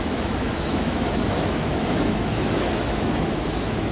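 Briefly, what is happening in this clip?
Long Island Rail Road M7 electric multiple-unit train running into the station past the platform, a steady loud rumble of wheels and cars, with a few brief faint high squeals from the wheels.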